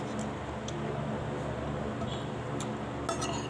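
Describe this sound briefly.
Metal cutlery clinking and scraping against a plate of rice and vegetables as food is scooped up: a handful of sharp clinks spread out.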